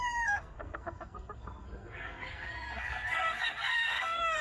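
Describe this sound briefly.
Gamefowl roosters crowing again and again, several calls overlapping, with hens clucking among them.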